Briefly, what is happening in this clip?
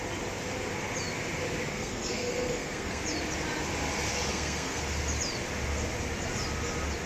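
Small birds chirping: short, high, quick notes repeated irregularly throughout.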